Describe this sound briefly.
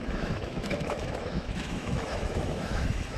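Wind buffeting an action camera's microphone and mountain bike tyres rolling over a dirt trail at speed, a steady rushing noise with a deep rumble and a few scattered knocks and rattles from the bike over bumps.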